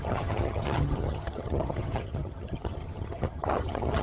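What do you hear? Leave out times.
Wind buffeting the microphone, with water slapping and splashing against the hull of a small aluminium boat on choppy water.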